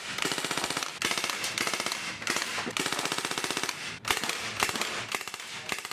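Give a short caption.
A run of airsoft guns firing rapid full-auto bursts one after another, among them a Thompson submachine gun, a PPSh-41 and an MG42 machine gun replica.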